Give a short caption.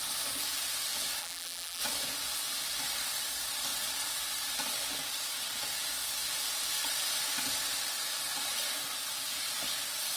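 Julienned Korean squash sizzling steadily in oil in a nonstick wok over medium-high heat, tossed with two wooden spoons that scrape and tap lightly now and then.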